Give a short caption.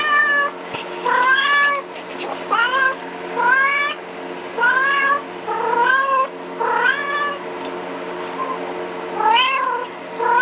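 Recorded kitten mewing played through a phone speaker.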